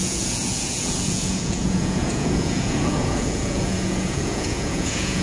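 Steady background noise of a large factory hall: a faint low machine hum under an even hiss, the hiss easing slightly about one and a half seconds in.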